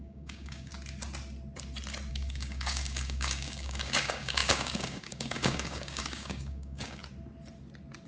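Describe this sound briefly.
A shiny foil trading card pack being torn open and crinkled in the hands.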